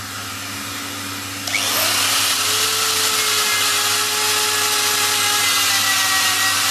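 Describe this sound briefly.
Electric die grinder with a ball-shaped mounted stone grinding the inlet port of a cast-iron classic Mini A-series cylinder head.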